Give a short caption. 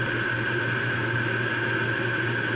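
Steady cockpit noise of a Learjet 35A in high-altitude cruise: the even rush of its Garrett TFE731 turbofans and the airflow, with a steady high-pitched whine.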